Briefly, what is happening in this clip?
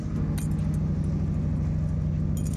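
An engine running steadily at idle, a low hum with a fast, even pulse, with a couple of light clinks like keys.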